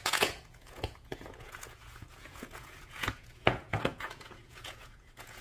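Stiff paper rustling and crinkling as a cardstock envelope is opened and a card slid out of it: a few sharp crackles at the start, then more around three to four seconds in.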